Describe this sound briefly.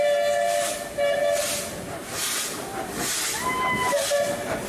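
WP-class steam locomotive WP 7200 working, its exhaust chuffing in an even rhythm.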